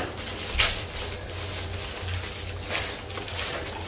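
Handling noises of small items and their packaging: a sharp rustle at the start, the loudest, then fainter ones about a second in and near three seconds in, over a faint low hum.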